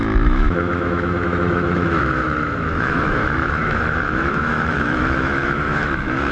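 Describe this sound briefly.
ATV (quad bike) engine running and revving, its pitch rising and falling.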